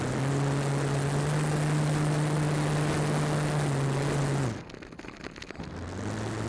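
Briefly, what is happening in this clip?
Small electric outrunner motor and propeller of a foam RC airplane running steadily at close range, a pitched hum over a rushing hiss.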